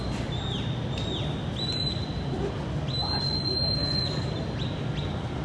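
Sheepdog handler's whistle commands: a string of high, clear whistled notes, some held for about a second, others short and falling off at the end. The whistles sound over a steady murmur of arena crowd noise.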